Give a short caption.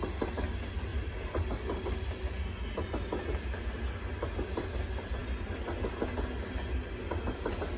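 Freight train of coal hopper cars rolling past: a steady low rumble of steel wheels on rail, with a regular clickety-clack as the wheels pass over rail joints.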